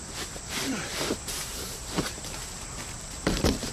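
Cardboard shipping box being slid off a plastic-wrapped patio umbrella: irregular rustling and scraping of cardboard, with the loudest knocks and scrapes a little before the end.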